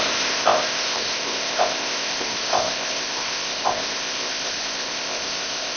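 Kitchen knife slicing mushrooms on a plastic cutting board: five short taps of the blade in the first four seconds, each fainter than the last, over a steady hiss.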